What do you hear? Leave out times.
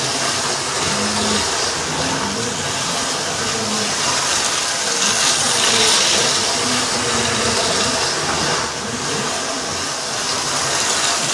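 Model railway train running on its track.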